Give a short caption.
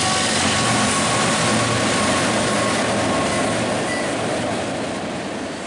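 CSX diesel freight locomotives running past with a steady engine drone.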